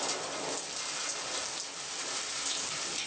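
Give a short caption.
Thunderstorm: steady rain falling throughout.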